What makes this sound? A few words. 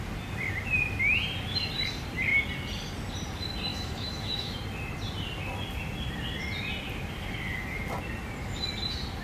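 songbird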